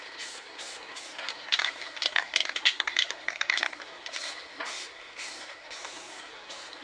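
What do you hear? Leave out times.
Aerosol spray paint can hissing in many short bursts.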